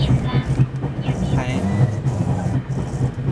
Changhua, Taiwan - On the train
彰化縣(Changhua County), 中華民國, 22 January